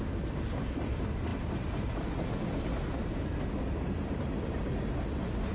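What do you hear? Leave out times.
Empty freight flatcars rolling past, their steel wheels rumbling and clacking over the rail. Short high-pitched wheel squeals come through a few times.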